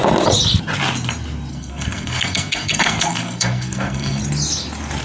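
A chained dog vocalising, with its metal chain clinking in a quick run of sharp clicks around the middle.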